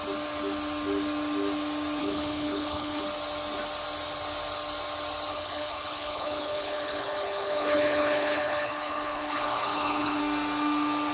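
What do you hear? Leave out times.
Hitachi wood router on a Zenbot CNC machine running at speed and cutting through 3/4-inch wood: a steady motor whine.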